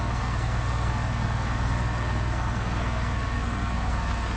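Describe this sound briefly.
Kiya 141 track-inspection diesel railcar standing at a platform with its diesel engine idling steadily.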